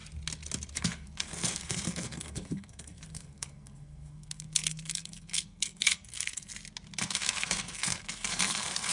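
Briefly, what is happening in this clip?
A blade cutting through a scored bar of dry soap, the small cubes crunching and crackling off in bursts with quieter pauses between.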